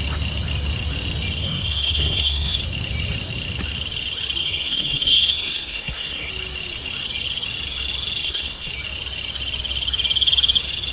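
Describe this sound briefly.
Crickets and other insects calling outdoors.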